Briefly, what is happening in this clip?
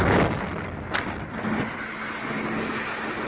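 Twin electric motors and propellers of an E-flite Twin Otter RC plane throttling up for takeoff, heard from a camera on its tail.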